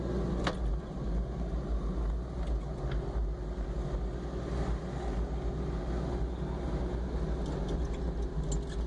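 Mini excavator's diesel engine running steadily while it works a loader bucket into a snow pile, heard from the operator's seat. A sharp click comes about half a second in.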